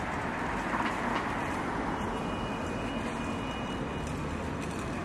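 Steady low rumble of city background noise, with a faint thin high whine coming in about one and a half seconds in.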